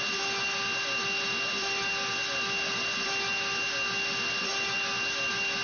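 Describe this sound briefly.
Mini CNC router spindle running fast with a small end mill cutting carbon steel: a steady high-pitched whine over a continuous hiss of the cut.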